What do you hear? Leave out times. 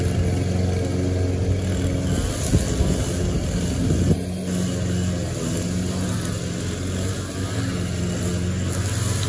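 Gas string trimmer engine running steadily at working speed.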